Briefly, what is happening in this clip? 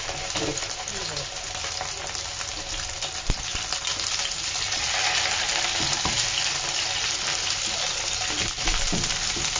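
Sockeye salmon fillets frying skin side down in hot oil in a non-stick pan, a steady sizzle.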